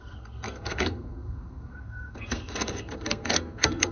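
A metal screwdriver blade clicking and scraping against a heat pump start capacitor's terminals as they are shorted together. There are two clicks about a second in, then a quick run of clicks in the last second and a half. No spark or pop is heard, the sign that the capacitor holds no stored charge.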